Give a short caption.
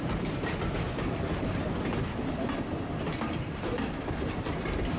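GWR 0-6-0 pannier tank steam locomotive 5786 working a passenger train past.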